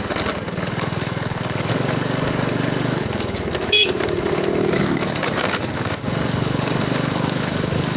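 A motorcycle engine running steadily while riding, heard from the rider's own bike together with road and wind noise; it gets a little louder about one and a half seconds in. About three and a half seconds in there is a brief high-pitched sound, followed by a short lower tone.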